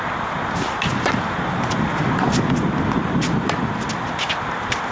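Tennis ball struck by rackets during a rally: sharp pops, the loudest about a second in and another just before four seconds in, with a few fainter knocks of the ball between, over a steady background hiss.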